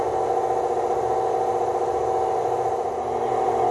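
KitchenAid Artisan stand mixer running steadily on low speed, a constant motor whir, its flat beater mixing buttermilk bread dough.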